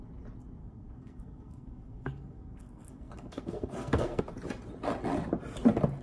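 Cardboard nugget box rubbing and scraping as a hand digs nuggets out of it, starting about three seconds in after a quiet stretch with one soft click.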